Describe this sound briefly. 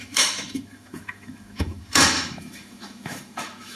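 Irregular knocks, clunks and rustles of a motorcycle Tour-Pak and its mounting rack and wiring being handled.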